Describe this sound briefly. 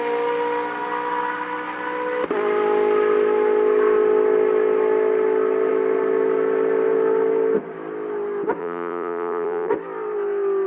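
Ferrari 458 GT3's naturally aspirated V8 race engine at high revs on track.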